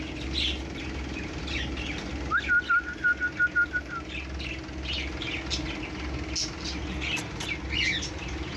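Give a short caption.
Small birds chirping on and off over a steady low hum.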